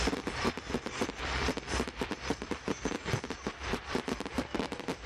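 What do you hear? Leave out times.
Fireworks display: a rapid, continuous barrage of launches and shell bursts, thick with the crackling of crackle stars.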